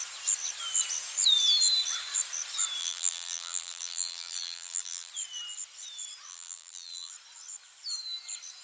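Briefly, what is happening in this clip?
Nature ambience.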